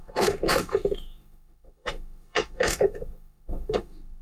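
A hand wrench tightening the cover nuts on a Honda GCV190 mower engine: short metallic clicks and scrapes, three close together at the start, then a few more spread out.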